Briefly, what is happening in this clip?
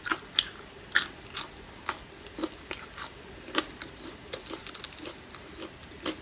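Close-up chewing and biting of french fries: a run of irregular, sharp crunches.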